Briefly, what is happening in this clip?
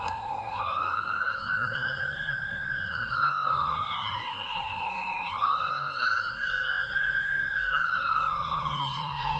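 Fire engine siren wailing as the truck approaches, growing louder. The pitch rises quickly.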